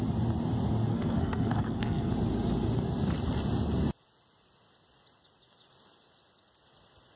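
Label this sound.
car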